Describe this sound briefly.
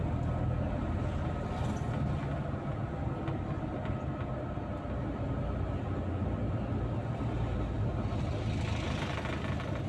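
Engine and road noise heard from inside the cab of a small vehicle driving through traffic, with other vehicles passing close by in brief rushes.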